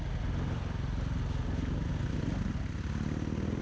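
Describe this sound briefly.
Dirt bike engine under way, repeatedly revving up and easing off, heard close up from a helmet-mounted camera.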